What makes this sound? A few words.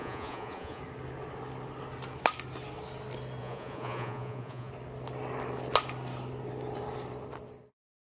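softball bat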